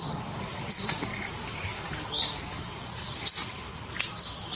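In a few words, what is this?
bird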